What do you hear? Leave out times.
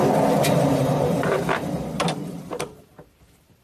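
Grizzly G9972Z metal lathe winding down.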